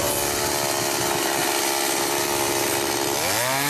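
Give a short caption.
Chainsaw cutting into a dead tree trunk, its engine pitch rising and falling again and again as the bar bites into the wood.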